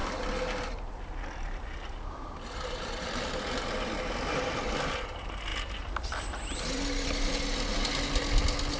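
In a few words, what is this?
electric motor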